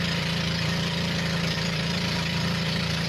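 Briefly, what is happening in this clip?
Motorboat engine running steadily under way.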